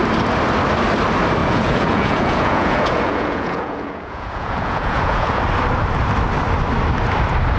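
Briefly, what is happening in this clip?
Jet airliner engines running at an airport, a loud steady rush and rumble.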